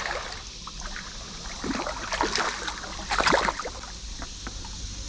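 River water splashing in irregular bursts, loudest about two and three and a half seconds in, as a large hooked smallmouth bass is being landed at the water's edge.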